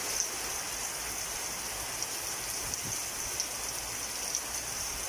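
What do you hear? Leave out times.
Steady rain falling, a continuous even hiss with no distinct drops standing out.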